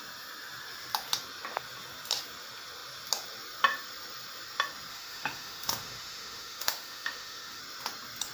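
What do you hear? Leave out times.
Small bulgur-and-potato meatballs dropped one by one into a pot of boiling water.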